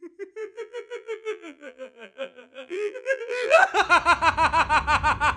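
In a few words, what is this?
laughter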